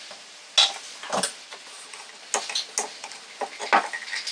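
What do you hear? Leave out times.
Small steel spanners and fittings clicking and clinking, irregular and sharp, as the steel burner head of a vintage blowtorch soldering iron is worked apart by hand on a wooden workbench.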